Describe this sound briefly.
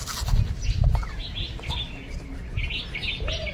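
Toothbrush scrubbing teeth, with birds chirping in the background.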